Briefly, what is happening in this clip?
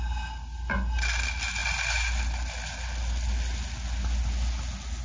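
Dry-roasted, crisp puffed rice (murmura) poured from a nonstick pan into a bowl: a steady, crisp rustling hiss of the light grains tumbling and settling.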